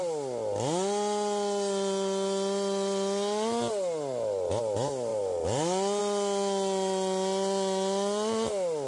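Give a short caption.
Ported Stihl chainsaw cutting through a large log. It runs at a steady high pitch at full throttle in the cut, and several times the pitch swoops down and back up in quick throttle blips before it settles into the cut again.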